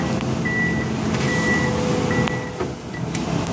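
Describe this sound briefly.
Komatsu PC210 excavator's diesel engine running under load as it tracks onto a lowboy trailer.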